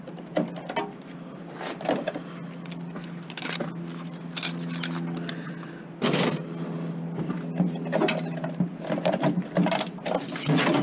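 Scattered plastic and metal clicks and knocks of a desktop computer being taken apart by hand for scrap. A steady low motor hum starts about one and a half seconds in and stops near the end.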